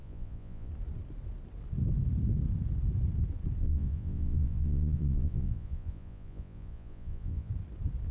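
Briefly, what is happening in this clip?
Wind rumbling on the microphone, rising and falling in gusts.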